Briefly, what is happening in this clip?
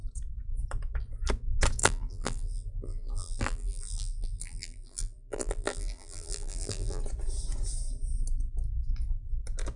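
Scattered clicks, taps and scratchy rubbing as gloved hands set a laptop battery pack back into the open chassis and handle its cable.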